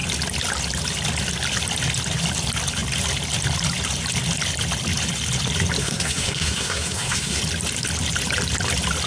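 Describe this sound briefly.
Soft, steady trickling water with a fine patter of tiny splashes and no pauses.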